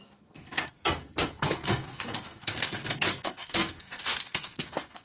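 Office equipment and desk clutter being knocked over and smashed: a dense, irregular run of crashes, bangs and clatters that dies away just before the end.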